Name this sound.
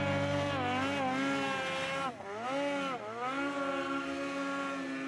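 snowmobile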